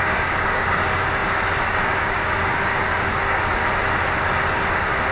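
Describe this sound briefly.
Steady background noise: an even hiss with a faint steady hum, unchanging throughout, with no distinct events.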